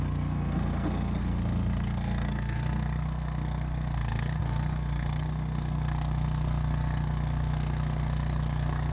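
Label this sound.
skid steer engine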